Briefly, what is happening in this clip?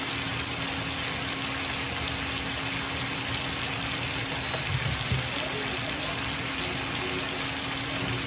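Marinated chicken sizzling steadily in its juices on a grilling pan over an induction cooker, with a steady low hum underneath.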